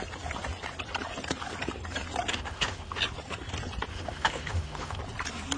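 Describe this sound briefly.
Several pigs crunching and chewing quail eggs, the shells cracking in quick, irregular clicks.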